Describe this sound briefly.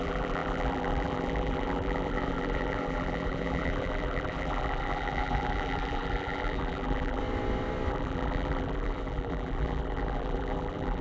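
Honda Sonic 150R's single-cylinder four-stroke engine under way, its note climbing slowly and dropping back several times as the rider shifts gear or eases the throttle.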